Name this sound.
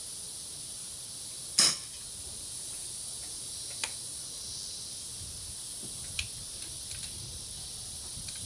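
air pistol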